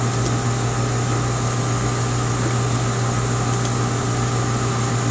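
Steady low hum with an even hiss, a machine running in a room, with two faint ticks partway through.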